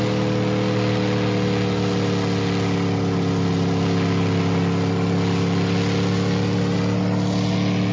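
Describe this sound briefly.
Snowcat engine running steadily as it drives up a snowy trail, its pitch holding nearly even with slight dips.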